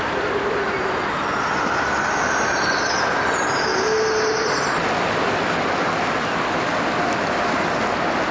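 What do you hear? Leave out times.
Urban harbour ambience: a steady wash of distant city and harbour noise.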